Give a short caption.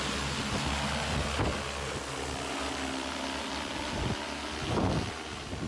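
Multirotor crop-spraying drone's propellers running at full lift, a loud steady whir as it takes off and flies, with a few brief louder rushes.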